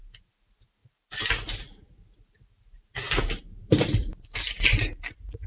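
Box cutter slicing the cellophane shrink wrap on a sealed card box, with the plastic crinkling. There is a short scrape about a second in, then a run of scrapes and rustles from about three seconds in.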